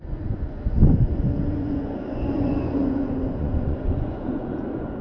Sound effects > Vehicles
A Tram passes by
Passing, Tram, Tram-stop